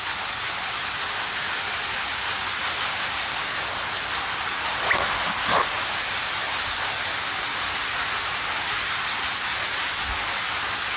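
Steady background hiss, even and unchanging, with two faint short sounds about four and a half and five and a half seconds in.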